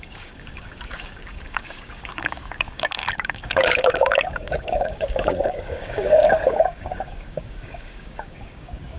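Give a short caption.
Pool water lapping and sloshing against a GoPro Hero 3+ in its waterproof housing at the surface.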